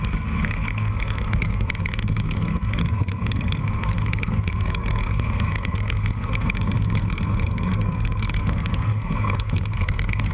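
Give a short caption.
Steady, loud low rumble of wind buffeting and gravel-road vibration picked up by a camera mounted on a road bike riding on a dirt road.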